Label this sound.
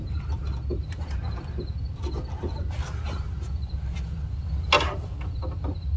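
clicks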